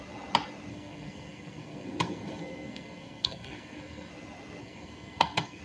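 Five separate sharp clicks from a computer mouse and keyboard, the last two in quick succession like a double-click, over a faint steady room hum.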